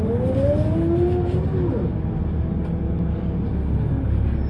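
Volvo B7RLE bus's six-cylinder diesel engine and drivetrain heard from on board, pulling away. The note rises as the bus accelerates for about two seconds, then drops as the gearbox changes up. It climbs again near the end.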